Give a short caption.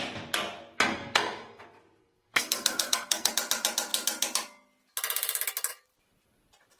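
Hammer driving a chisel against the rusty steel fuel tank of a BMW E30 to knock off its retaining clips: about seven ringing metal blows.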